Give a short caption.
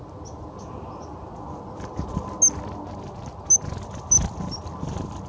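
Black-capped chickadees calling.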